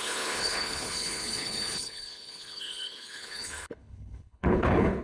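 Power drill with a pocket-hole bit boring a pocket hole through a clamped jig into a melamine cabinet batten: a steady whine with cutting noise, loud for about two seconds, then quieter, its pitch sagging briefly, before it stops about three and a half seconds in. About a second later comes a single heavy thump, a melamine panel being handled on the workbench.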